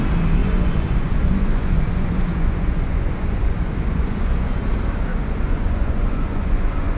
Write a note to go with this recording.
Walked across the park from convenience store, Traffic Sound, Binaural recordings, Zoom H4n+ Soundman OKM II